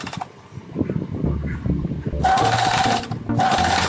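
Sewing machine stitching jeans fabric in short runs: it starts about two and a half seconds in, stops briefly, then runs again. Before it, softer clicks and handling.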